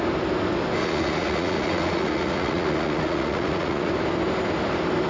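Electric freight locomotive standing with its cooling blowers running: a steady hum under a constant hiss, the hiss growing a little brighter about half a second in.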